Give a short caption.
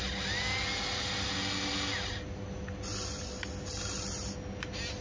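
Huina 1594 RC excavator's small electric motors and gears whirring as it works its boom and bucket.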